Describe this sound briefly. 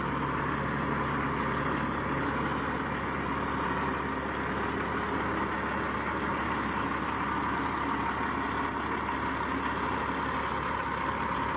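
Peterbilt semi tractor's diesel engine idling steadily, heard up close.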